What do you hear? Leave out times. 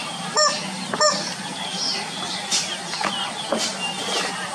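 Squeaky rubber chicken toy being squeezed, giving three honking squeaks.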